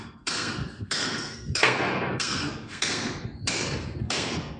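Claw hammer striking a wooden block held against the head of a door frame, a steady run of knocks a little under two a second, tapping the frame into position. Each blow rings on in the bare, hard-walled room.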